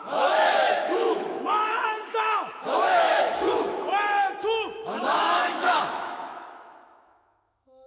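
A group of voices chanting in rhythm, with repeated rising-and-falling shouted calls about once a second, fading out over the last two seconds.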